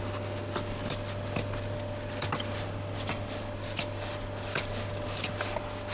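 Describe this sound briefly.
Metal utensil clicking and tapping irregularly, about twenty short sharp clicks, against a glass bowl and on the table as cheese filling is scooped out and laid along the edge of a rolled-out dough sheet. A faint steady hum runs underneath.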